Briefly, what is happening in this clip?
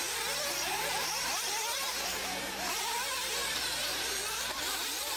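Several radio-controlled 1/8-scale 4x4 off-road buggies' small nitro engines, each winding up and easing off on its own as the cars race, making a high-pitched, constantly rising and falling whine.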